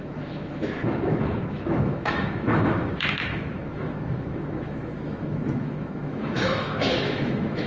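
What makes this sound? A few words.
snooker balls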